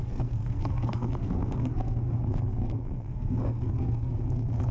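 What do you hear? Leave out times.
Mountain bike descending a rocky singletrack, heard through a camera mounted on the bike: a steady low rumble of vibration with frequent short clicks and rattles as the tyres run over stones.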